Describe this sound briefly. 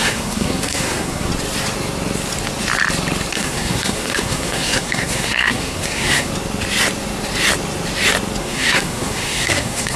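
A domestic cat purring steadily while a pink rubber grooming brush scrapes through its fur.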